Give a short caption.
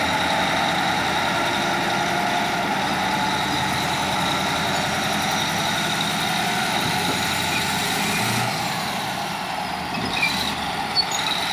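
Caterpillar D8L bulldozer's V8 diesel engine running steadily at idle, with a steady high whine over the low engine note.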